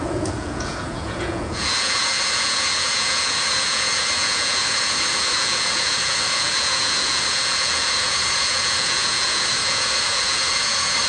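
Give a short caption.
Hand-held power drill running a cobalt twist bit through a steel track rail, cutting chips.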